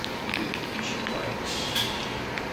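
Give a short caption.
Scattered light clicks and knocks of handling and movement as someone gets up from a chair and moves off.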